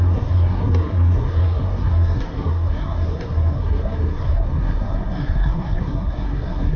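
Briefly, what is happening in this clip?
Steady low engine and road drone heard from inside a car in slow traffic.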